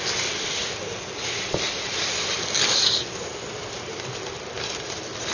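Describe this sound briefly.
Handling noise from a duct-taped cardboard sheath: rustling and scraping of tape and cardboard as a wooden-handled knife is worked into its front pocket.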